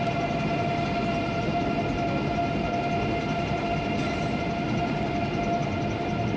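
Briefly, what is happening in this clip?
Railway station ambience.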